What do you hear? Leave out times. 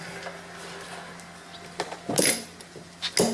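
Metal brake master cylinder parts knocking and clinking as they are assembled by hand: a few light clicks.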